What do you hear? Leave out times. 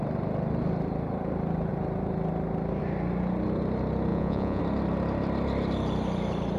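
Indoor go-kart's small engine running under racing load, its note rising and falling as the kart accelerates and slows through the corners, with other karts' engines close by.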